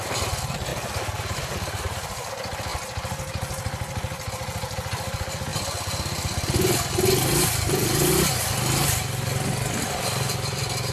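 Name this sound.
motorcycle engine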